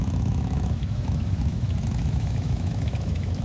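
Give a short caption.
Many V-twin cruiser and touring motorcycles idling together in a pack, a steady, loud, deep engine rumble.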